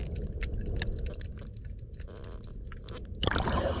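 Underwater sound: a low rumble with scattered sharp clicks and crackles, then, about three and a half seconds in, a rush of water as the camera breaks the surface.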